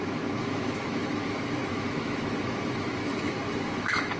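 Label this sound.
appliance hum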